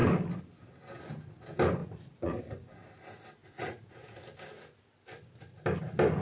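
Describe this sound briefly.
Drawknife pulled along a cherry stick, peeling off the bark in separate scraping strokes with pauses between them.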